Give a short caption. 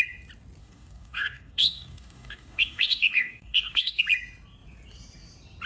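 Red-whiskered bulbul singing.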